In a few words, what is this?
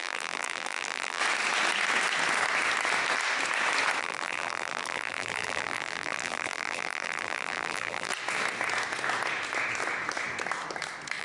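applause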